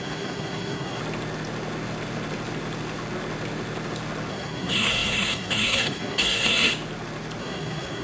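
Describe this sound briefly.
Oxyhydrogen (HHO) torch flame hissing steadily as it heats a small metal part.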